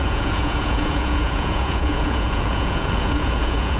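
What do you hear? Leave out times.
Motorcycle running steadily at cruising speed, its engine drone mixed with a constant rush of wind and road noise.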